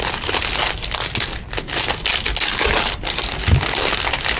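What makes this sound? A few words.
foil wrapper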